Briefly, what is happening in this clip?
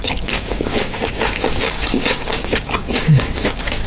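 Close-miked eating of a Korean soy-sauce-marinated tiger prawn.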